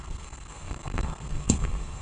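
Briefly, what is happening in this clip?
Several sharp clicks at uneven intervals from the computer as the drawing app is worked, over a faint low hum.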